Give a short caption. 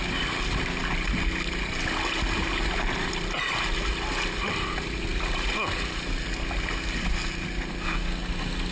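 Pond water sloshing and splashing around a person wading through it.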